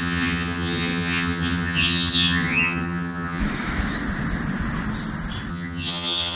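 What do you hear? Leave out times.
Steady high-pitched insect chorus.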